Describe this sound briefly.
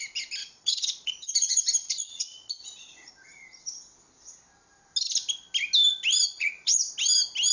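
Orange-headed thrush singing in full voice: loud bouts of rapid, high notes, many falling in pitch, broken by short pauses.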